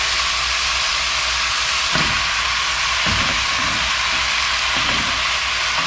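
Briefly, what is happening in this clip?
Chopped vegetables and whole fish sizzling in dendê palm oil in a pan on a gas stove, a steady hiss with scattered soft knocks as the fish are laid in and handled with a spatula.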